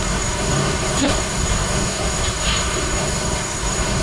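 Steady room tone and recording hiss with a thin high whine. About a second in comes one faint, short pitched sound.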